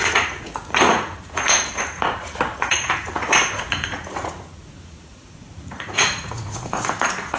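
Christmas baubles clinking and knocking against metal candlesticks and a tray as they are set in place by hand: a string of irregular light taps and clinks, with a pause of about a second and a half around the middle.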